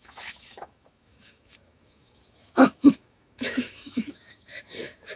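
Short voice sounds from children: two brief loud vocal sounds about two and a half seconds in, then quieter scattered vocal sounds.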